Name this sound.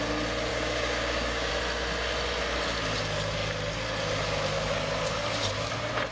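skid steer engine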